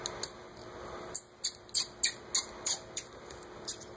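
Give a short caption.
Tiny screws being turned out of the side plate of an all-metal RC retract: scattered short, high-pitched squeaks and clicks of metal on metal, some in quick runs.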